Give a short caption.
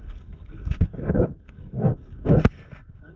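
Water lapping against the hull of a small outrigger fishing boat.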